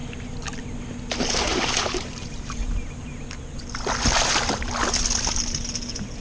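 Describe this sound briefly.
A bass hooked close to the boat.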